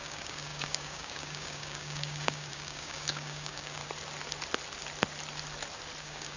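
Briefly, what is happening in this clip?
Steady rain with many irregular sharp ticks, over a steady low hum.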